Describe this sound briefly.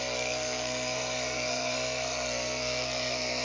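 Small portable water pump's Honda four-stroke engine running steadily at high speed, pumping, with the rush of its discharge jet spraying into the water.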